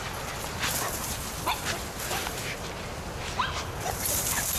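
A dog giving a few short, high whimpers about one and a half and three and a half seconds in. Near the end there is a louder rustle with a thump.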